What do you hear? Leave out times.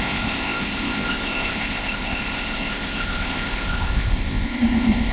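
Standing BR Standard Class 9F steam locomotive hissing steadily as steam leaks around its cylinders.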